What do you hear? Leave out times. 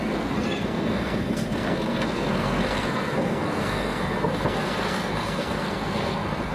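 Traffic at a busy tram-and-bus junction: city buses and trams running over the rails.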